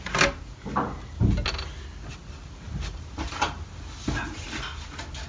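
Scattered wooden knocks and clunks from framing lumber being handled and set in place, the loudest a low thud about a second in.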